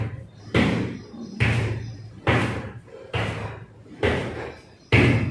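Bare feet stamping on a hard floor while stepping in place, a steady rhythm of thuds a little more than once a second, each fading off quickly: seven in all.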